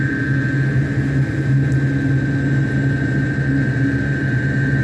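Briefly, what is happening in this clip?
Workshop machine motor running steadily: a low hum with a steady high-pitched whine over it, broken by two brief drop-outs.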